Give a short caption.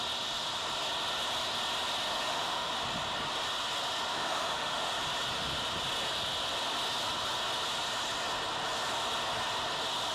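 Airbus A321neo's Pratt & Whitney PW1100G geared turbofan engines running at taxi power as the airliner taxis, a steady, loud high-pitched whine that holds level throughout.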